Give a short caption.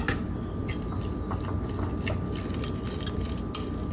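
Spoon clinking and scraping against a bowl while a chicken and avocado filling is mixed.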